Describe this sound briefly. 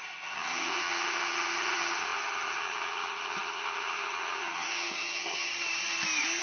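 Electric gear motors of a Huina radio-controlled toy excavator whining as it works its boom, arm and bucket. The sound comes in long steady runs that ramp up and down at each start and stop.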